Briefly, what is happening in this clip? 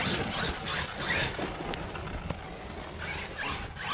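Radio-controlled truck's electric motor revving in repeated short bursts while the drivetrain grinds and squeals. The pinion gear has worked loose on the motor shaft and is skipping against the spur gear.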